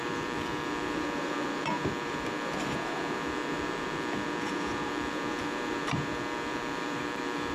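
Steady electrical hum with many overtones, broken by two sharp metallic knocks, about one and a half seconds in and again about six seconds in, as a cut steel pipe section is fitted into a pipe pedestal post.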